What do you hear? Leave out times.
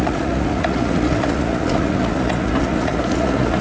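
Steady engine and road rumble inside a moving vehicle's cab.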